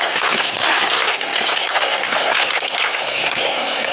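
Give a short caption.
Crinkly plastic snack bag being handled and opened.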